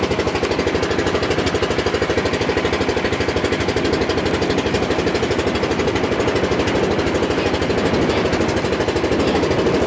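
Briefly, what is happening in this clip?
Engine of an outrigger bangka boat running under way.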